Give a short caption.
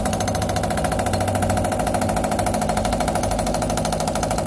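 Jackhammer chipping hardened concrete out of a cement mixer truck's drum.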